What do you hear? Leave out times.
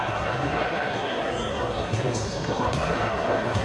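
Live sound of an indoor futsal game in a large echoing sports hall: players' voices calling over a steady din.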